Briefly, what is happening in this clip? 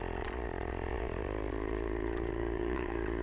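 Pit bike's single-cylinder four-stroke engine, heard from the rider's helmet while riding a woodland trail.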